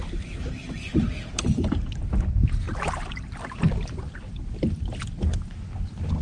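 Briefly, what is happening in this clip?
Water sloshing and lapping against the plastic hull of a Hobie Outback kayak, with scattered irregular knocks and clicks.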